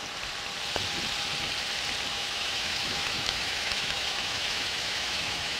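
Cabbage, onion and carrots frying in bacon drippings in a pan: a steady, faint sizzle.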